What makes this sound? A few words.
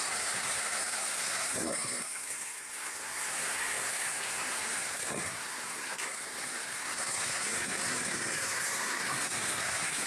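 ocean waves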